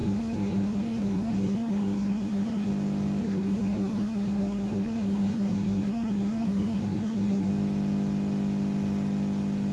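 Steady electrical mains hum, a constant low buzz that does not change.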